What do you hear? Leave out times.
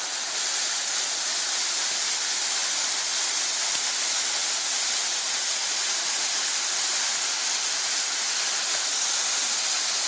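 Small waterfall spilling over stepped rock ledges into a pool: a steady, unbroken rush of water with a strong high hiss.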